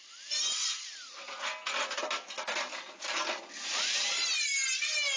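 Angle grinder cutting a steel car-body repair panel, its motor whine rising and falling in pitch as the disc bites and is eased off. In the middle the cutting stops for a run of clicks and knocks, then the grinder spins up and cuts again near the end.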